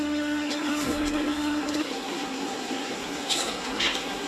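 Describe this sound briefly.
Steady machine hum of two close tones.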